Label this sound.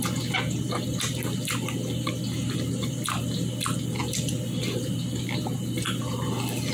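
eating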